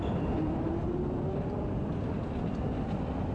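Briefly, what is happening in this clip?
London Underground Jubilee line train in the station: a steady, loud rumble with faint motor whines that slide in pitch.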